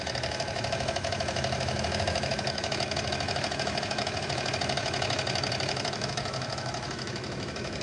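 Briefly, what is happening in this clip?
GM 3800 Series II V6 idling with a steady, heavy knocking that is "pretty bad". The owner takes it for rod knock, though he is not sure the knock comes from inside the engine.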